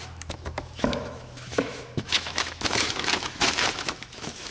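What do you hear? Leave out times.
A cardboard shipping box being unpacked by hand: flaps scraping, foam packing peanuts rustling and bubble wrap crinkling, in irregular rustles and sharp crackles.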